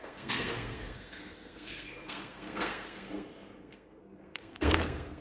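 Handling noise: rubbing and scraping of hands on the total station's plastic housing and the table, with a few soft knocks and a loud bump a little under five seconds in.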